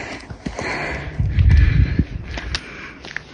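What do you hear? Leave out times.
Footsteps and light scuffs of hikers walking up a rocky, root-covered trail.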